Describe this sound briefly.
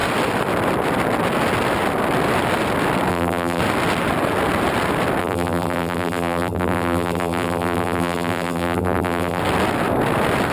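Steady loud rush of airflow over an onboard GoPro on an X8 flying-wing model aircraft in cruising flight, mixed with the drone of its motor and propeller.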